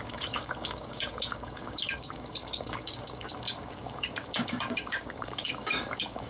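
Frying pan of hot peanut oil crackling and spitting in many small irregular pops, with light clinks of utensils against the pan.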